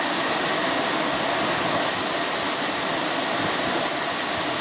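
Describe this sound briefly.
Heavy downpour of rain pelting onto standing water over a flooded lawn and driveway, a steady, dense hiss.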